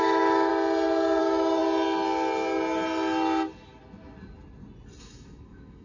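Diesel locomotive's air horn sounding one long blast of about three and a half seconds. It starts abruptly and cuts off sharply. Afterwards the slowly rolling train rumbles quietly.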